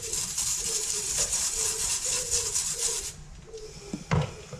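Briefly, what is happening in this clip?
Toothbrush scrubbing oxalic acid solution into an oak beam in fast back-and-forth strokes, working at a stubborn black water-stain mark.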